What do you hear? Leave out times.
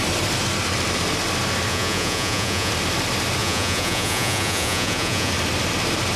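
Belt sanding machine with a 3-inch, 24-grit belt running steadily while a wooden shoe last is pressed against it: a constant motor hum under a coarse grinding hiss that brightens and eases in patches as the wood is pushed on and lifted off.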